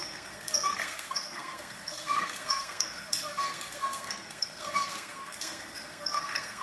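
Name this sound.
silk reel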